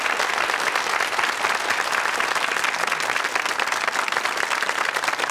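Studio audience applauding: many hands clapping at once, steady throughout.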